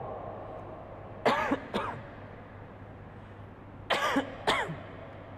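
A man coughing: two short coughs about one and a half seconds in, then two more about four seconds in.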